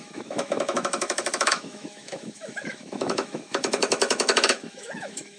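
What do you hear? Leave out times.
Claw hammer driving nails through a thin panel into a pine cabinet frame, in two quick runs of many light blows.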